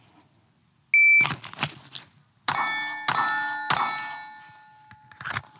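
Shot timer start beep, a rustle as the handgun is drawn from a zipped fanny pack, then three pistol shots about 0.6 s apart, the last landing about 2.8 s after the beep. Each shot leaves a long metallic ring that fades slowly.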